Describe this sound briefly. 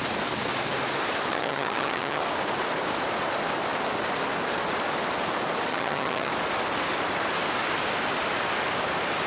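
Steady rushing wind noise on the microphone of a camera mounted on a moving motorcycle, with no clear engine note through it.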